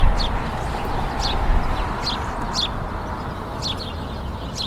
Ditmars Steinway, Queens, NY, USA - Birds In Trees With A Hilltop View of Laguardia Airport
Birds In Trees With A Hilltop View of Laguardia Airport